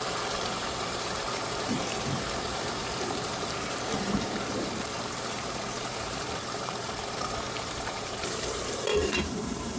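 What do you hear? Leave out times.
Lightly fried hilsa fish pieces sizzling as they cook down in a pot of thick spice paste with yogurt. There is a steady sizzle.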